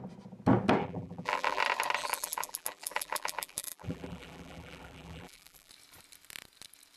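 Several sharp knocks on a wooden beehive box as its tight finger joints are knocked into place, then a fast run of clicking and a softer scraping as a screw is driven by hand screwdriver into a pre-drilled corner of the soft pine.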